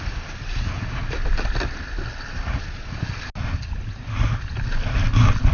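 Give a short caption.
Flooded river rushing and splashing around an inflatable kayak, with low rumbling and knocking of water against the hull.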